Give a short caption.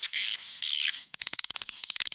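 Recorded swiftlet (walet) calls: a dense, unbroken chatter of rapid high chirps, twitters and clicks. It is a swiftlet lure call track ('suara panggil walet'), played to draw swiftlets into a nesting house.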